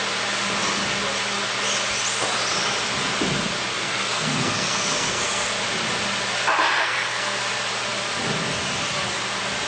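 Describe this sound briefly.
Electric RC buggies running on an indoor dirt track: a steady high whir.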